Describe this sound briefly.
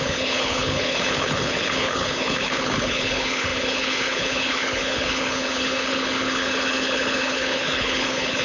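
Electric hand mixer running steadily at one speed, its beaters whipping cream cheese and butter in a bowl.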